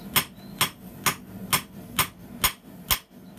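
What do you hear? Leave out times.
Hand hammer striking a glowing steel bar on a steel block anvil.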